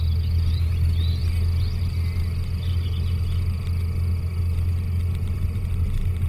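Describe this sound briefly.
An off-road vehicle driving along a bumpy dirt track.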